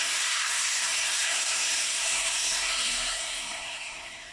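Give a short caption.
Tianli woodworking mortising machine's spindle motor running at full speed with a steady high whine while its bit cuts a slot in a wooden workpiece.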